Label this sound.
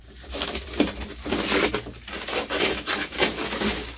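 plastic wrap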